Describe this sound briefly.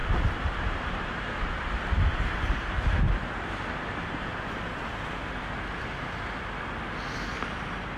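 A steady hiss of background noise.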